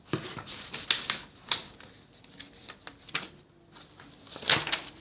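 Sheets of drawing paper being handled and swapped: a string of irregular crisp rustles and flaps, the loudest a little before the end.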